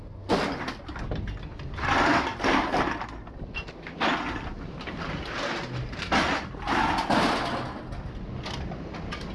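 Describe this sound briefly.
Bags of empty plastic bottles and cans crinkling and clattering as they are handled in the back of a box truck, in irregular bursts with a few knocks.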